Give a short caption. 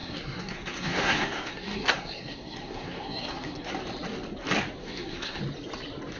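A pack of dogs crowding and scrabbling while being hand-fed.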